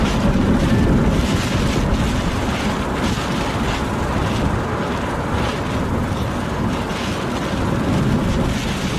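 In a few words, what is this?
hurricane wind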